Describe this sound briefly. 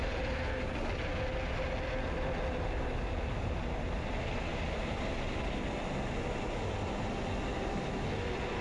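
Steady, loud rumble of riding on a road: wind and road noise on the microphone, with a low hum that drifts slowly in pitch.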